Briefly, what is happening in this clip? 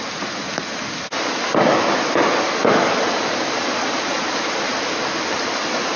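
Wood fire crackling in a small steel firebox stove, scattered sharp pops over a steady hiss.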